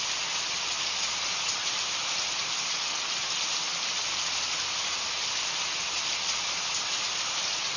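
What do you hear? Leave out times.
Steady rain falling: a continuous even hiss with the odd louder drop ticking through it.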